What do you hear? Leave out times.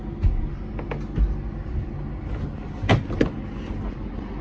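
A steady low hum in a small boat cabin.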